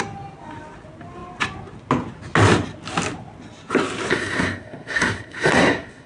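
Plastic side panel of a Symphony Touch 55 air cooler being pulled open and pushed shut by hand, making a series of short scrapes and rattles. The loudest come about two and a half seconds in and again near the end.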